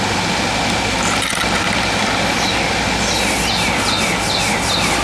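Steady hum of an air conditioner running, with a bird calling a series of quick, high, descending notes in the second half. A brief click about one and a half seconds in.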